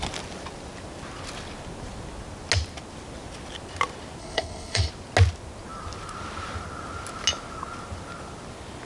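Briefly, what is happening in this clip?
Sharp, irregular clicks of a steel striker hitting a quartz stone, about eight strikes throwing sparks onto char cloth, which catches an ember.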